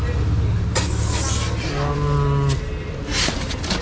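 Street traffic: a motor vehicle's engine rumbling close by, with a brief hiss about a second in.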